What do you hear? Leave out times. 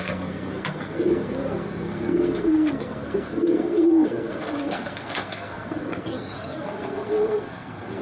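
Shirazi pigeons cooing over and over in low, rounded calls. A few short noisy bursts break in.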